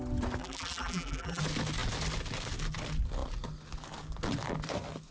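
Dry grass and bark tinder crackling and crunching as it is handled and bundled, with scrapes and small knocks on loose gravel; the noise eases off near the end.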